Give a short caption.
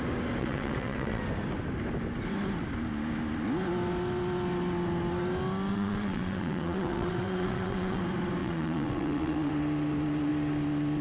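Motorcycle engine running under way over a steady low rushing noise.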